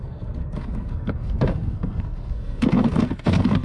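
A sheepshead thrashing inside a plastic cooler: a few scattered knocks, then a fast run of knocks and thuds starting about three seconds in.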